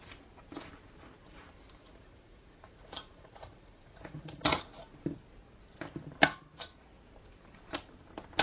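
A small flathead screwdriver prying at a Filofax planner's metal ring mechanism: scattered sharp metal clicks and scrapes as the tip catches and slips under the mechanism's brackets, the loudest click about six seconds in.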